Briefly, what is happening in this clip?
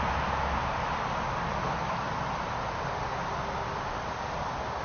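Small woodland stream running steadily over shallow gravel riffles, with faint high bird chirps scattered throughout and a low rumble underneath.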